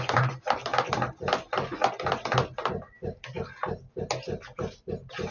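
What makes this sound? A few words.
spoon stirring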